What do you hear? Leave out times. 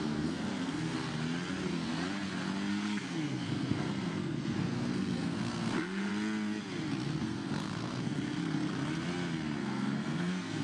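Two-stroke dirt bike engines revving hard in deep mud, the pitch rising and falling again and again as the throttle is worked.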